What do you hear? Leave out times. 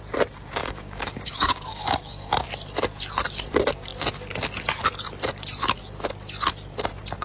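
Hard ice being bitten and chewed close to the microphone.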